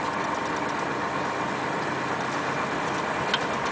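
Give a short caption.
Ikarus 395 coach on a Scania chassis on the move, heard from inside the passenger cabin: steady engine and drivetrain noise with high whining tones that shift in pitch a few times.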